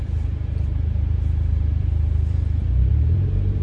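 Low, steady engine and road rumble of a car heard from inside its cabin, growing a little louder about three seconds in.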